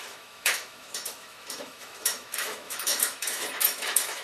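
Hand tools clicking and knocking on metal as a hood hinge bolt is tightened on a fiberglass hood: a sharp knock at the start, another under a second in, then scattered lighter clicks.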